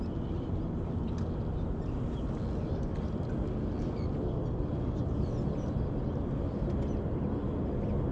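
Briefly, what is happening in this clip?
Steady wind rumble on the microphone, with a few faint clicks.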